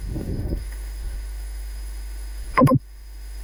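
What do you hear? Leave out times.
Steady low electrical hum of the recording.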